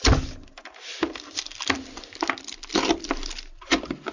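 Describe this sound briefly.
Clear plastic blister packaging and cardboard crinkling and crackling as a toy doctor playset is handled and unpacked, with small plastic clicks and knocks. The crackling comes in irregular spells with a few short pauses.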